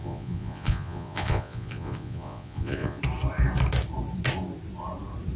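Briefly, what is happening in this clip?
Irregular sharp clicks and ticks of a hook pick and tension wrench working the pin stacks of a BKS oval lock cylinder.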